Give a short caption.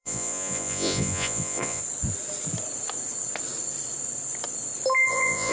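Crickets chirping in a steady high trill.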